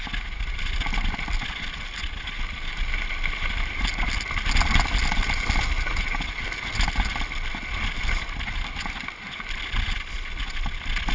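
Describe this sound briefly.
Wind buffeting the microphone of a mountain bike's on-board camera, with tyres rolling over a rough dirt trail and the bike rattling and knocking over bumps during a fast downhill run.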